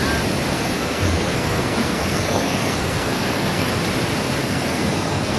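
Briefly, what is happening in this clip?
Steady, unbroken rush of fast-flowing river water.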